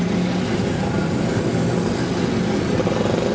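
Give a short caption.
Busy road traffic.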